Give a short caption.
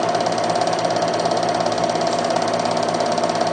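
Film projector running steadily: a continuous mechanical whir and clatter of the film-advance mechanism, with a steady hum.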